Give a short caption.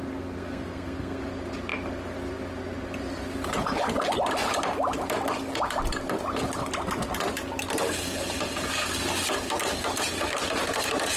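Red-hot case-hardened steel cam quenched in a bucket of liquid.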